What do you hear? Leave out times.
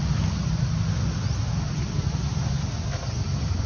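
Steady low hum of a running motor, with a faint hiss of outdoor noise over it.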